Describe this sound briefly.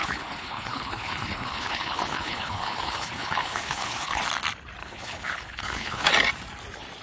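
Floodwater rushing down a cleared street storm drain, with whirlpool swirls forming over the grate.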